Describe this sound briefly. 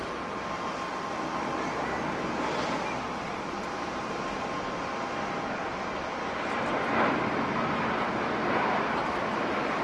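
Airbus A350's Rolls-Royce Trent XWB turbofans at takeoff thrust: a steady jet roar that grows louder through the takeoff roll and liftoff.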